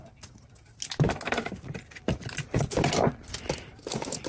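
Aluminium foil crinkling and a cardboard box rustling as hands press foil over the end of the box, in irregular crackly spurts starting about a second in, with a knock at the start.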